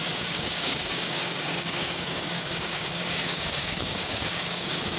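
CNC plasma cutter's torch cutting through metal plate: a loud, steady hiss of the plasma arc and gas jet, with a faint low hum underneath.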